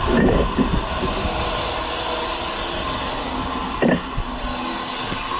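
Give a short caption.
Clay bricks being lifted off a stack and set down on a scaffold platform.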